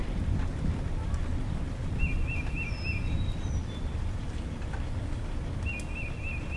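A bird singing a short phrase of four quick rising notes twice, about four seconds apart, with a few thin higher chirps in between, over a steady low rumble.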